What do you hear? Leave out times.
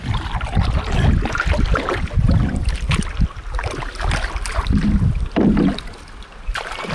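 Water slapping and sloshing against the hull of a small outrigger canoe in irregular splashes, with wind gusting on the microphone.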